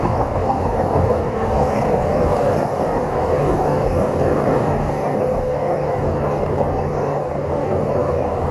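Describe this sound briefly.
Heavy diesel engines running steadily: a dump truck with its tipper bed raised, dumping a load of soil, with a bulldozer working close by.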